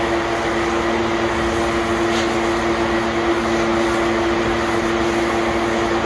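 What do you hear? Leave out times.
An electric fan running steadily, a constant motor hum over an even rush of air, with two faint clicks.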